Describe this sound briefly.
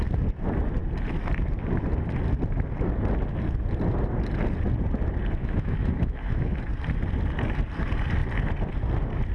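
Wind buffeting the microphone of a chest-mounted GoPro HD Hero3 on a moving bicycle: a loud, steady low rumble with a few faint clicks.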